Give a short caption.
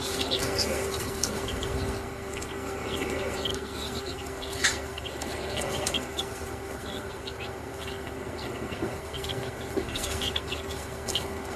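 Four-day-old chicks peeping.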